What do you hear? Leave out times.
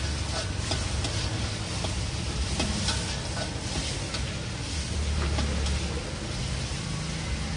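Metal spatula stirring and scraping pieces of meat in sauce around a wok, with sizzling and frequent sharp clicks of the spatula against the pan, over a steady low rumble.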